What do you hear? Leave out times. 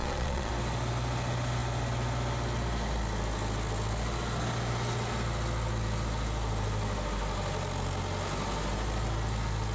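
Unimog diesel engine heard from inside the cab, running at low speed over rough ground, a steady low drone whose pitch shifts a little as the throttle changes.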